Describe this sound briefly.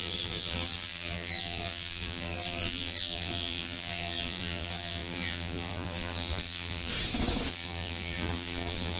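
Birds at a seed feeder.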